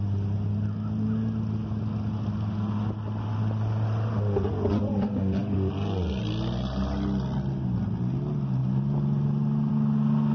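Off-road 4x4 engine pulling steadily while the vehicle wades through a flooded track, with water splashing. The engine note drops about halfway through, then climbs again, and the sound changes abruptly near the end.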